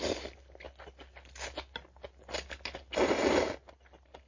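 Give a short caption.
Close-miked eating of spicy kimchi and noodles: crunching and chewing.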